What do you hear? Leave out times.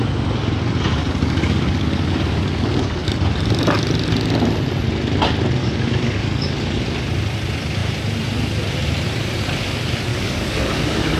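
Diesel engines of loaded light dump trucks labouring steadily as they climb a rough, rocky dirt slope, with a few sharp knocks.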